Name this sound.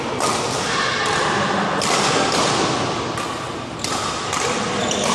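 sports impacts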